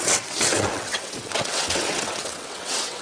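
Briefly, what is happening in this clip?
Cardboard packaging and plastic wrap being handled and pulled apart: irregular rustling, scraping and crinkling with knocks, as a replacement sheet-metal quarter panel is unpacked from a long box.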